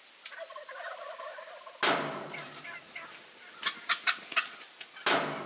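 Wild turkeys calling: two loud gobbles, about one and a half seconds in and again near the end, with softer calls before the first and a few short sharp calls between them.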